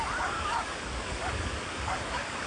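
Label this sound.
dog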